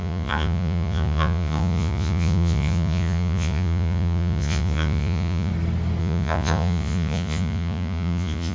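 Screwdriver turning an alternator casing bolt, with scattered small metallic clicks and taps as the tool works the bolt and touches the casing. A steady low hum sits underneath throughout.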